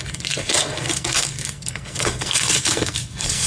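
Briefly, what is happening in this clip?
Clear cellophane wrap being cut, torn and crinkled off a small cardboard box: a run of short, irregular crackling rustles.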